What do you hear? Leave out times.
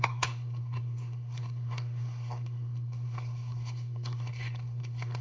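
Hands handling a makeup kit's packaging: a string of light clicks and taps.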